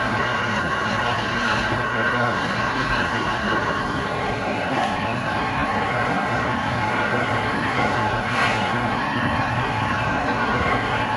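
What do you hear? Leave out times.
Electric hair clippers buzzing steadily, with a few faint clicks.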